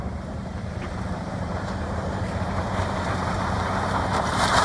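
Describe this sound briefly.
A car driving around an icy, snowy parking lot, its engine running under a hiss of tyres on ice and slush.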